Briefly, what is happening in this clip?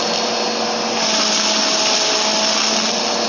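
Bissell PowerForce Helix upright vacuum cleaner running continuously, a steady motor hum under a rush of air.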